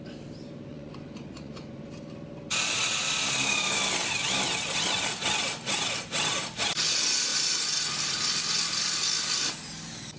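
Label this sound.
angle grinder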